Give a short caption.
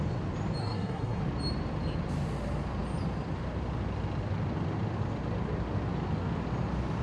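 Distant city traffic: a steady hum of cars and buses.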